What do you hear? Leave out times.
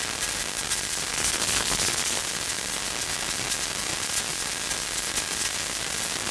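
Blaupunkt ACR 3250 car radio tuned to a weak, distant FM station on 96.5 MHz, giving a steady hiss of static with no programme audible: the station is in blank, sending dead air. A faint steady whistle sits in the hiss.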